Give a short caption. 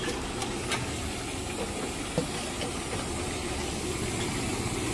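Chicken pieces deep-frying in a wok of hot oil, a steady sizzle over a low, engine-like rumble.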